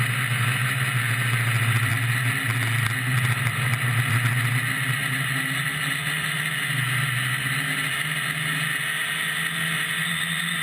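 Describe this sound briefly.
Quadcopter's MT2206 brushless motors and propellers whining steadily in flight, heard from the onboard camera.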